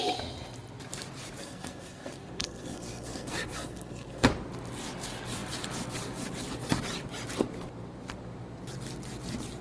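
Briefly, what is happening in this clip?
Food preparation in a burger-shop kitchen: irregular knocks, taps and scrapes of utensils and food on boards and dishes, over a steady low hum of kitchen equipment.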